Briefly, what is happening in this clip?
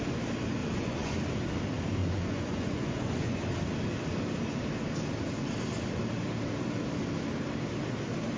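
R160 New York subway car running at speed, heard from inside the car.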